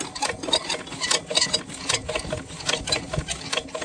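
Stationary diesel water-pump engine ticking and clicking in a quick, even rhythm, about four or five clicks a second, as it is being worked for starting.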